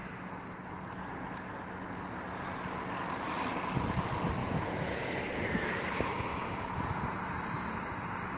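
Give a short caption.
Street traffic.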